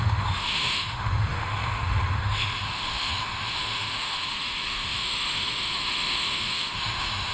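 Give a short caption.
Steady wind rushing over a helmet camera's microphone during a descent under an open parachute canopy, with uneven low buffeting.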